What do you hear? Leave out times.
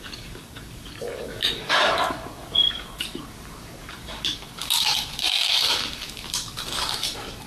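Close-miked eating sounds: chewing fried cream cheese wontons, with irregular bites and wet mouth smacks.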